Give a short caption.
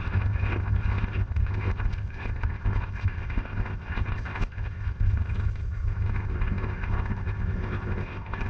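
ATV engine running steadily under way over a rough track, heard from the quad itself.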